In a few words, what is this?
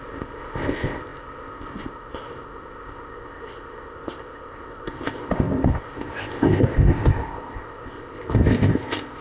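foil wrapper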